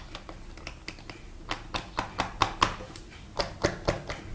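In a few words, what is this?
cake mould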